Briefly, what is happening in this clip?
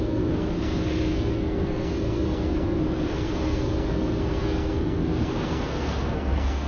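Suzuki outboard motor running a boat at speed, with water rushing along the hull and wind buffeting the microphone.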